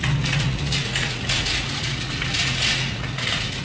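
Rustling and brushing noise, a series of soft swishes, over a steady low hum.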